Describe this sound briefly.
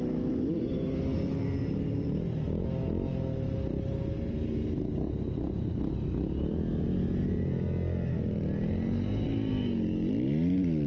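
Simson moped single-cylinder two-stroke engines running on the move, their pitch climbing and falling as they rev and shift.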